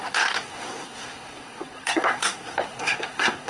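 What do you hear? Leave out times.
Irregular clicks, taps and scrapes of a plastic project box being handled while its cover screws are undone, with a few sharper clicks among them.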